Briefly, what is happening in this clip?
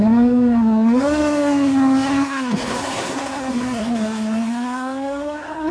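Single-seater formula race car engines at high revs, the pitch swinging rapidly up and down with throttle changes and gear shifts through corners.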